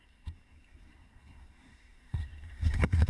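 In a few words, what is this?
wind noise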